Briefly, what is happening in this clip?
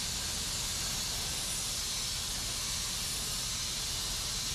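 Gravity-feed paint spray gun hissing steadily as compressed air atomises single-stage acrylic urethane paint.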